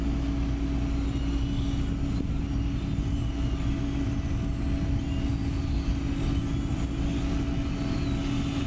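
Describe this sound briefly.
Heavy diesel engines running steadily.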